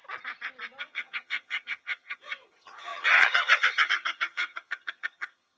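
Two women laughing hard in long fits of rapid, breathy pulses, about seven or eight a second. There are two fits, and the second, starting about two and a half seconds in, is louder.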